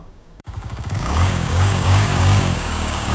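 Motorcycle engine running under a broad rush of wind noise, starting abruptly about half a second in, with a low, pulsing engine beat.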